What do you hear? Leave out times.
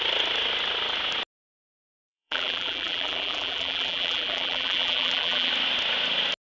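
Yellow Eurocopter EC135 trauma helicopter climbing away after takeoff: steady turbine and rotor noise.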